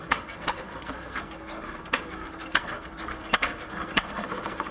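1937 John Deere hit-and-miss engines running and driving ice-cream freezers. They fire with sharp, unevenly spaced pops, about six in five seconds, coasting between the firing strokes.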